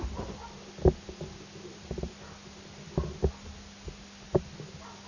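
Small brass drill-chuck parts being handled and fitted onto a small DC motor's shaft: a few sharp metal clicks and taps, the loudest about a second in, with some rustling of hands. A steady low hum runs underneath.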